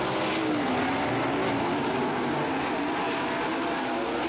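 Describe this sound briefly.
A pack of dirt late model race cars with V8 engines running hard, a loud steady drone whose pitch rises and falls as the cars accelerate and lift around the oval.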